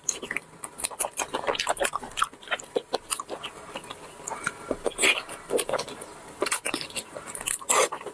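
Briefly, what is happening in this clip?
Close-miked chewing and biting of braised cockscomb oil (pork mesentery fat) in sauce.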